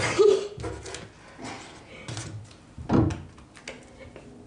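Playing cards being flicked and slapped down onto a small tabletop in a card game of Slaps: a few sharp slaps and taps, the loudest right at the start.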